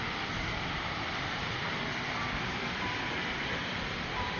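Steady road noise of a moving car, an even rush with no breaks, with a few faint short steady tones on top.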